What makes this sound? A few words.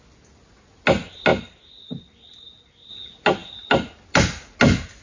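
wood striking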